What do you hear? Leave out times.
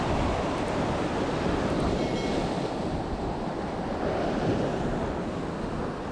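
Sea surf breaking and washing over a rocky shoreline, a continuous rush that swells and ebbs with each wave, with wind buffeting the microphone.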